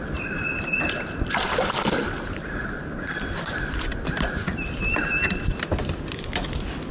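Scattered clicks and light rattles of a fishing rod and reel being worked by hand, over a steady high hum. A short, high whistled note sounds twice, and there is a brief rush of noise about one and a half seconds in.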